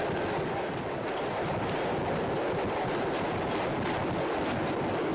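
Steam-hauled passenger train running, heard from an open coach window: a steady rumble of the coaches, with scattered clicks of wheels over the rails.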